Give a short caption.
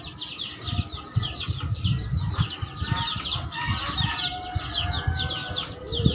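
Chickens calling.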